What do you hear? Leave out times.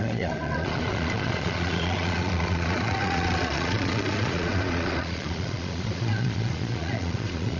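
Roadside street ambience: a steady low engine rumble from vehicles.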